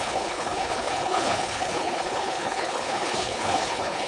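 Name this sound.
hair dryer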